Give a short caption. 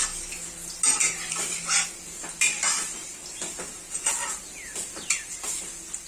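Metal perforated skimmer clinking and scraping against a wire-mesh strainer of fried shredded potato held over a wok, pressing and tapping out the oil. The clinks are irregular.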